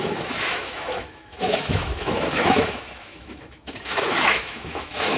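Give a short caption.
Steel shovels scraping and crunching through wet concrete and gravel as it is mixed by hand on the ground, stroke after stroke in an uneven rhythm.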